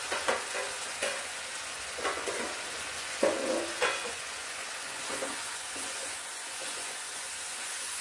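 Flat beans and potatoes sizzling in a frying pan with a steady hiss while a ladle stirs them, scraping and knocking against the pan several times in the first half. The loudest knock comes about three seconds in, with a short ring.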